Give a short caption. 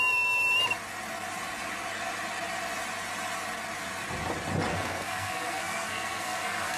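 Steam locomotive blowing steam from its open cylinder drain cocks, a loud hiss that swells and falls away.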